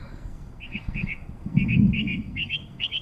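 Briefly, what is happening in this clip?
Small songbird chirping: quick runs of short, high notes, broken by pauses.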